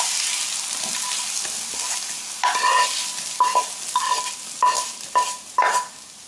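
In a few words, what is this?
frying food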